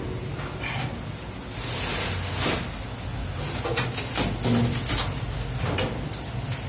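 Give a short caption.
Wire grates and parts of a metal charcoal grill knocking and rattling as they are lifted and handled, with plastic wrap rustling.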